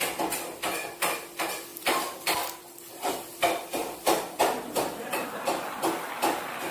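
Sharp knocks or strikes repeating about three times a second, unevenly spaced, with a slight ringing after some of them.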